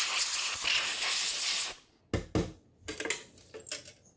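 Canned compressed air spraying through its thin straw in a steady hiss, cutting off about two seconds in. Then a few short knocks and clicks as parts are handled and set down on the bench.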